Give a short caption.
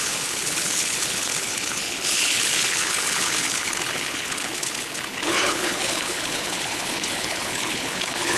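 Eggs sizzling in hot fat on a steel griddle plate over a wood fire, a steady crackling hiss.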